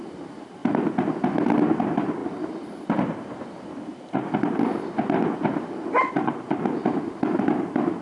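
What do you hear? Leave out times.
Fireworks display.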